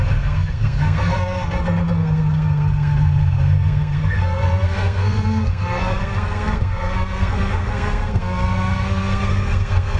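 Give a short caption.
Gilera kart engine at racing speed, heard from on board. Its pitch drops as it comes off the throttle and rises again as it accelerates, several times.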